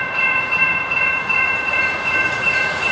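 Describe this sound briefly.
Metra bilevel commuter coaches rolling past at close range, their wheels running on the rails.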